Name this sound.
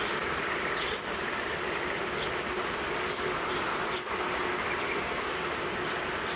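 bird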